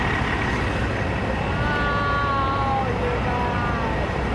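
Steady low rumble of idling trucks, with a drawn-out pitched sound falling slightly in pitch about two seconds in.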